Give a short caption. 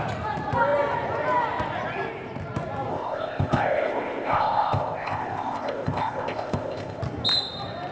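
Basketball game in a gym: a basketball bouncing on the court floor under continuous chatter from players and spectators.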